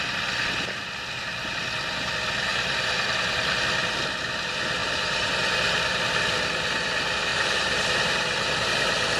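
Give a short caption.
John Deere 7230R tractor's diesel engine running steadily under load while pulling a seed drill, growing gradually louder as the tractor comes close.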